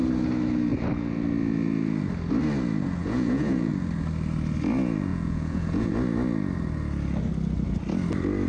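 Kawasaki four-stroke dirt bike engine heard from the rider's position. It holds a steady cruising note for about three seconds, then revs up and down repeatedly as the throttle is worked.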